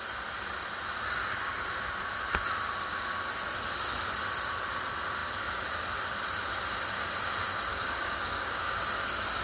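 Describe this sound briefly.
A CRG rental kart's 270 cc engine running hard on track, heard onboard with wind noise over the action camera's microphone.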